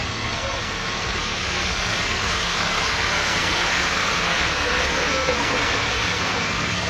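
Steady rushing noise inside a bus on a rainy day, with rain on the bodywork and vehicle noise blended together, growing a little louder midway.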